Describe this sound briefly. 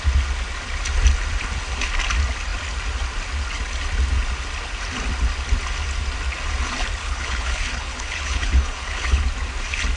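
Wind buffeting the microphone with a low rumble, over a shallow stream running over stones.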